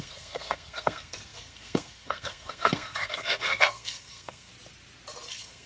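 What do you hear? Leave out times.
Knife slicing raw lung on a wooden chopping board: repeated runs of cutting strokes with clicks and taps of the blade on the board, separated by short pauses.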